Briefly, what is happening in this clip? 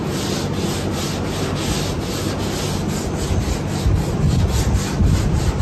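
Hand block sanding of cured high-build primer on a truck hood, with a polycarbonate sanding block and 180-grit paper.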